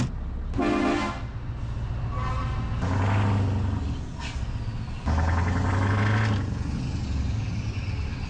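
Lorry engine running as the lorry pulls away, heard inside the cab, with several horn toots of about a second each over the engine's low rumble.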